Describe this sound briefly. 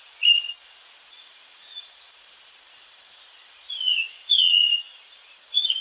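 Birds calling: short high whistles, scattered chirps, and two rapid trills, each ending in a held note.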